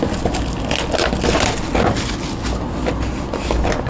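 Plastic shrink wrap being torn and peeled off a sealed trading-card box: a run of faint crinkles and crackles, thickest in the first two seconds, then sparser.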